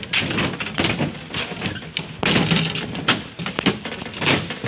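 A suspension footbridge knocking and rattling irregularly as people move on it, with the loudest knocks about halfway through and near the end.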